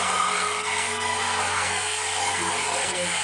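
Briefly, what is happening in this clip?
DeWalt electric jigsaw running under load, its reciprocating blade cutting through a wooden pallet slat.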